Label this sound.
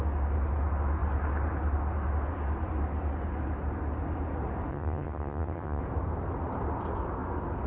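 cricket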